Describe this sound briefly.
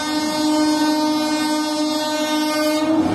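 WAP7 electric locomotive horn blowing one long blast as the train approaches at speed, growing steadily louder.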